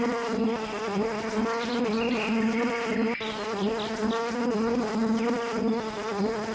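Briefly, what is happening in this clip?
A swarm of paper wasps buzzing around their open comb, a dense, steady drone of many wings with a slightly wavering pitch.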